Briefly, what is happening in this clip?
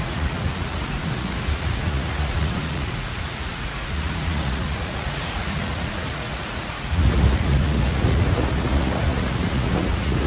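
Heavy rain falling in a steady hiss, with deep rolling thunder.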